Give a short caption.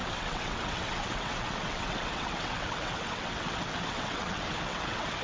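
Small rocky stream rushing steadily over stones and a little waterfall.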